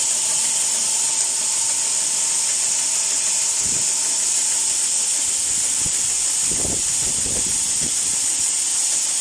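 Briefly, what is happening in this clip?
Electric grain augers (screw conveyors) running while unloading a grain silo: a steady hiss of grain moving.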